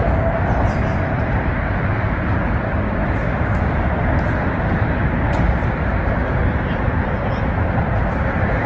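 Steady rumble of road traffic on the elevated roadway overhead, with a few faint sharp taps scattered through it.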